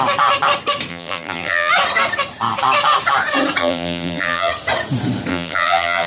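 Domestic geese honking, a run of short, harsh calls coming in several bursts.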